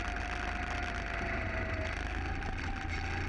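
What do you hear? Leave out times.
Kart engine under way, its pitch rising and falling again and again as the kart accelerates and slows through the corners, with heavy wind rumble on the onboard microphone.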